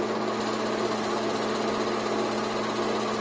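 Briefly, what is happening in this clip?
8mm film projector running: a steady mechanical hum with a strong low tone and many steady overtones.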